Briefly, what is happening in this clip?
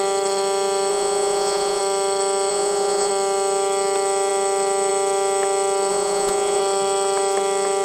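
Vacuum pump motor running with a steady buzzing hum while the leather holster is held under vacuum in a forming bag.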